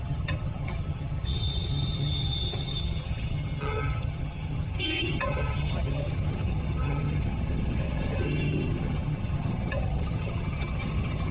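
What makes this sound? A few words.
traffic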